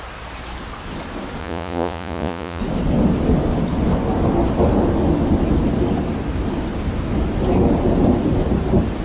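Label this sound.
thunderstorm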